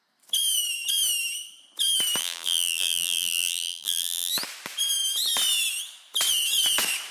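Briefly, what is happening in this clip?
Whistling fireworks going off in rapid succession.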